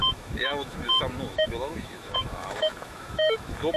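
Fortuna Pro2 metal detector giving short beeps of different pitches as its coil sweeps the ground: high and middle-pitched beeps in the first half, then a run of low beeps near the end. It is running with sensitivity at maximum and no discrimination masks or filters.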